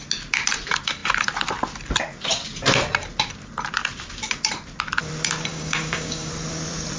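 Quick, irregular clicks and clinks of kitchen utensils and dishes being handled during food preparation. About five seconds in, the clicking stops and a steady low hum begins.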